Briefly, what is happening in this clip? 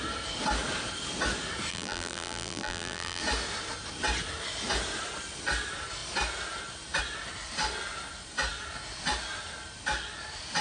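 Early vertical steam engine running slowly on compressed air.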